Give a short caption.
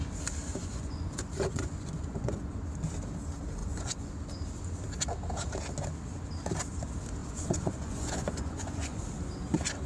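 Hands handling the plastic cabin-air-filter access cover and pushing it back into place.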